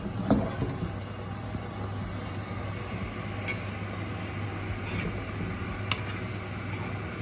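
Boiled eggs frying in oil and onion masala in a pan, sizzling steadily with a few sharp pops, over a steady low hum. Near the end a metal spoon stirs through the pan.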